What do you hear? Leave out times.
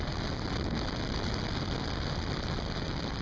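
Helicopter cabin noise: the steady drone of the engine and rotor.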